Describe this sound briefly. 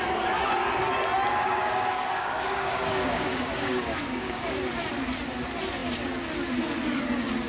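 A pack of IndyCars, each with a 2.2-litre twin-turbo V6, passing at racing speed.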